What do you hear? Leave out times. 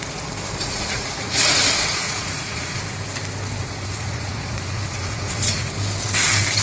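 Metal slotted spatula stirring and tossing bean sprouts and tofu in a steel wok, the food sizzling in its sauce, with a few sharp clanks of the spatula against the wok over a low steady hum.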